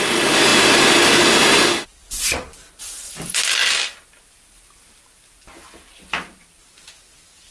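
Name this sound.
bench polisher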